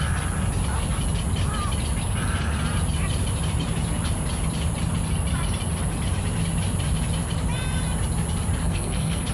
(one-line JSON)
{"title": "大安森林公園, Da'an District, Taiwan - Bird calls", "date": "2015-06-28 19:41:00", "description": "Bird calls, in the Park, Traffic noise\nZoom H2n MS+XY", "latitude": "25.03", "longitude": "121.54", "altitude": "13", "timezone": "Asia/Taipei"}